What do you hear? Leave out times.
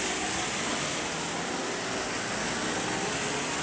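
Mercedes Sprinter ambulances pulling away one after another, their engines accelerating over tyre and road noise.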